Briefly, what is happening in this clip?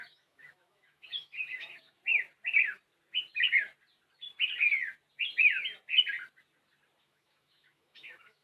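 Red-whiskered bulbuls calling.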